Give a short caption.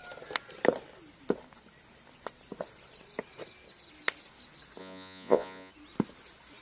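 Chickens.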